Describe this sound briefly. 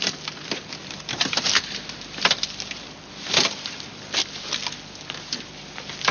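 Rusted steel window frame and door of a car creaking and cracking as they are wrenched apart by hand: irregular sharp cracks and crunches.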